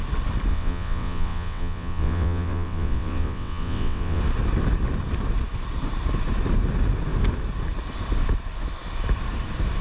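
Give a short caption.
Violent tornado winds buffeting an armored storm-chase vehicle, heard from inside the cabin as a loud, gusting rumble that rises and falls without a break.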